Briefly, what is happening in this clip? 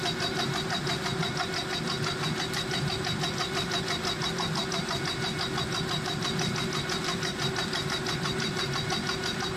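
A Borghi brush tufting machine at work, punching tufts of filament into a round floor-scrubber brush block. It makes a fast, even run of mechanical strokes over a steady machine whine.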